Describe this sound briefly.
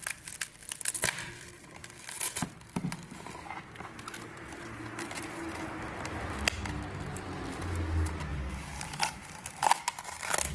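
Cracked tablet screen glass crackling and snapping in many small, irregular sharp clicks as it is pried and pulled loose from the frame by hand.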